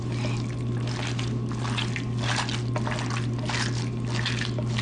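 Bare hands kneading and squeezing skirt steak in its marinade in a glass baking dish: irregular wet squelches and sloshes, about two a second.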